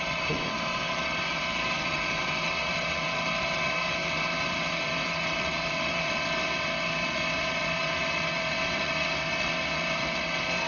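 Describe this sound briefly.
Surface planer (jointer) running.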